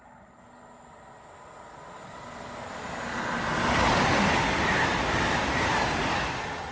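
Great Western Railway Hitachi Intercity Express Train passing at speed: the rushing of wheels and air builds over about four seconds, is loudest for a couple of seconds as the train goes by, then begins to fade.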